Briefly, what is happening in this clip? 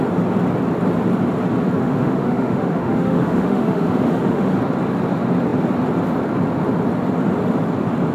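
Car driving on a motorway, heard from inside the cabin: a steady hum of engine and tyre-on-road noise.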